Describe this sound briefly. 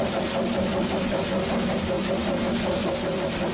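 Steam locomotive whistle blowing one long, steady blast over the engine's running noise, sounded for a road crossing.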